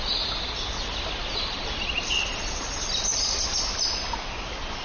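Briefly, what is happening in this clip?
Eurasian siskins calling: short high chirps and quick twittering phrases in scattered bursts, many sliding downward in pitch, over a steady background hiss.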